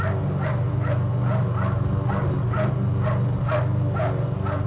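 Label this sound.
animal call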